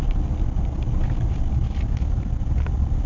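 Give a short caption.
Steady road and engine rumble inside a moving Chevrolet car's cabin, with a few faint clicks.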